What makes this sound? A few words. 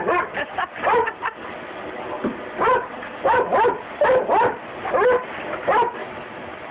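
dog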